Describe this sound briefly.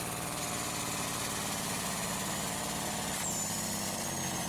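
Large diesel engine of a vintage pulling truck running loudly.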